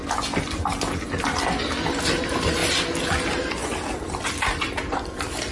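Pit bull-type dog chewing raw chicken, with wet smacking mouth sounds and irregular clicks. A louder sharp crack comes about five and a half seconds in.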